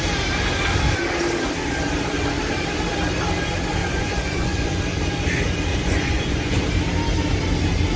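Engine idling steadily: a low, even hum with no change in speed.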